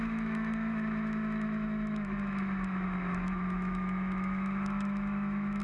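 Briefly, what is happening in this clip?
2008 Yamaha R6's inline-four engine running at high revs under racing load.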